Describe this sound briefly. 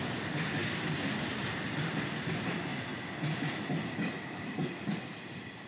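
A freight train's covered goods wagons rolling past, wheels clattering over the rail joints with a steady rumble.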